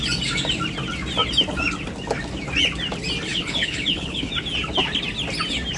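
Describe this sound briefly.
Mixed flock of domestic geese, muscovy ducks and chickens feeding on chopped lettuce: steady busy pecking and clucking.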